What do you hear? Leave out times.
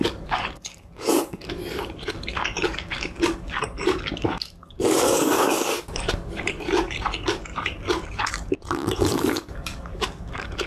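Close-miked chewing and crunching of fresh spicy napa cabbage kimchi (geotjeori).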